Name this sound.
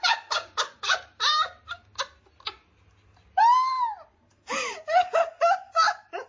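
laughter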